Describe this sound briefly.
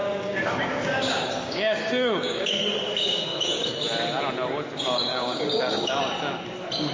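Indoor basketball game in an echoing gym: sneakers squeaking repeatedly on the hardwood floor, players shouting to each other, and a basketball bouncing.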